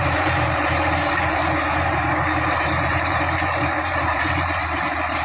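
Sonalika DI-50 RX tractor's diesel engine running steadily as it pulls a rotary tiller through the field. The drone fades slowly as the tractor moves away.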